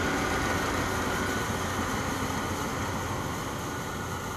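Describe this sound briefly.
Yanmar YH850 rice combine harvester running steadily as it harvests, a continuous engine and machinery drone.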